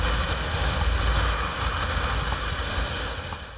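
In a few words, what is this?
motorcycle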